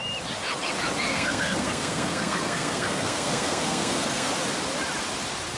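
Sea surf rushing in over the shallows, a wave's foamy wash swelling about half a second in and easing off toward the end.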